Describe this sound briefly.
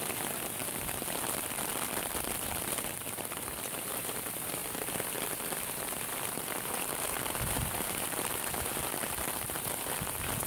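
Heavy downpour falling steadily on grass, leaves and standing water, enough rain to flood the yard.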